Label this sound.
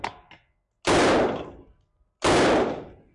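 rifle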